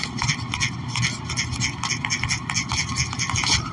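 Quick clicking taps of a finger typing a long string of digits on a smartphone's on-screen keyboard, several taps a second, stopping just before the end.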